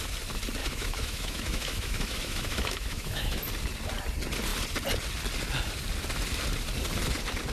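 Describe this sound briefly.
Mountain bike descending a steep, rocky trail under wet leaves, heard on a point-of-view action camera: constant low wind buffeting on the microphone, with a dense clatter of knocks and rattles as the bike runs over rocks and leaves.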